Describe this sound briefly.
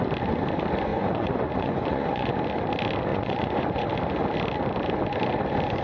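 Steady wind rush buffeting the Garmin VIRB action camera's microphone on a road bicycle riding at over 20 mph, with tyre noise from the tarmac underneath.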